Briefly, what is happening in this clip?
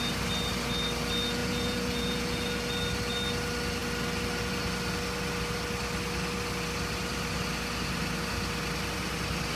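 Fire truck turntable ladder in operation: the truck's engine runs steadily with a constant hum while the ladder is moved.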